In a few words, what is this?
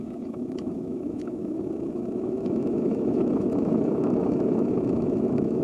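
bicycle riding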